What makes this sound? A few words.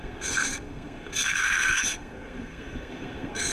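skateboard wheels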